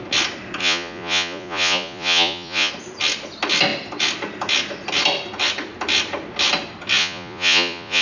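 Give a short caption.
Ratchet wrench clicking as bolts are tightened.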